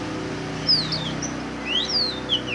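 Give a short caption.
Caged black magpie-robin (kacer hitam, the all-black form of the oriental magpie-robin) singing: varied, quick whistled notes sweeping up and down, in bursts of phrases with short pauses, over a steady low hum.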